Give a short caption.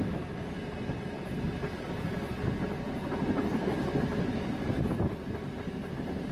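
Heritage steam train running along the track, heard from aboard.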